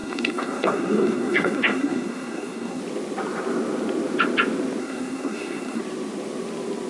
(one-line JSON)
{"title": "Kanaleneiland, Utrecht, The Netherlands - hydro + brug", "date": "2014-04-02 11:11:00", "description": "hydrophones + stereo mic", "latitude": "52.09", "longitude": "5.10", "altitude": "3", "timezone": "Europe/Amsterdam"}